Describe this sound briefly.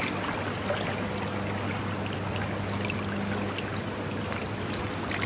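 Small waves lapping and splashing against a pebbly shore.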